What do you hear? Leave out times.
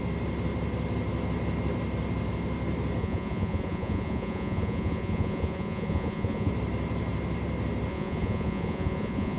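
Vehicle engine idling steadily, heard from inside the cab, with a steady high-pitched whine over the low engine hum.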